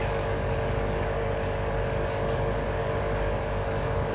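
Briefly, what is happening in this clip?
Steady low hum with a faint even hiss of water running into a half-filled aquarium.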